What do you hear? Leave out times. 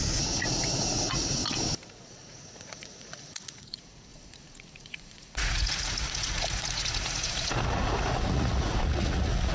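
Portable remote-canister gas camping stove running with a steady rushing hiss.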